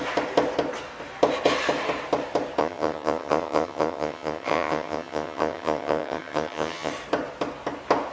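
Knuckle knocking on a wooden apartment door: rapid, steady raps, about four a second, each with a short wooden ring. The knocking keeps up almost without a break and cuts off suddenly near the end.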